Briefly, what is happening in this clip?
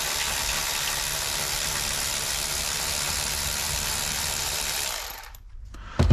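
Cordless electric ratchet running steadily as it drives an M10 x 1.25 bolt through a re-threading nut clamped in a vise, chasing the bolt's damaged threads.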